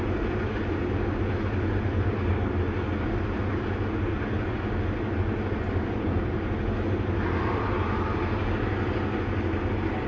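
Steady low rumble with no breaks or distinct events, like the cabin noise of a running vehicle.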